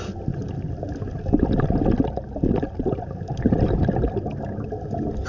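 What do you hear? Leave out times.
Scuba diver breathing through a regulator underwater.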